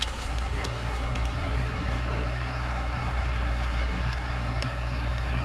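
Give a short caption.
Dump truck engine running steadily while the truck stands with its bed raised after tipping a load of gravel.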